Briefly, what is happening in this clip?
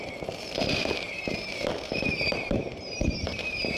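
Fireworks going off in quick succession: many sharp bangs and crackling bursts.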